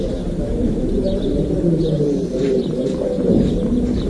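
Birds calling, with low cooing that wavers throughout and a few short high chirps.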